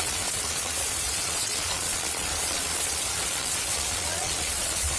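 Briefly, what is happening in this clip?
Steady outdoor hiss like light rain, with birds calling faintly.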